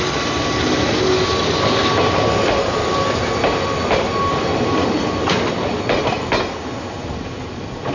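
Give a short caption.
Former Keihan 3000-series electric train running past close by: a string of sharp clacks from the wheels over the rail joints, with steady high-pitched whining tones.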